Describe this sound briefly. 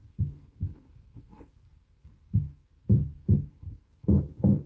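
About eight dull thuds of hands patting and pressing scone dough flat on a wooden chopping board, coming in uneven bursts.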